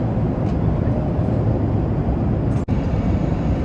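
Steady low rumble of an airliner cabin in flight, the engine and airflow noise heard from the seat. It cuts out for an instant nearly three seconds in.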